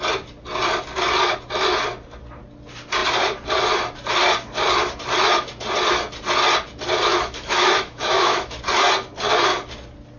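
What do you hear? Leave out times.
Homemade wooden bucksaw cutting through a branch.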